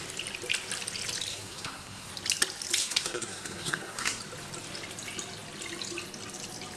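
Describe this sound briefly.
Water running from a tap into a sink, with irregular splashing as water is scooped up to the face.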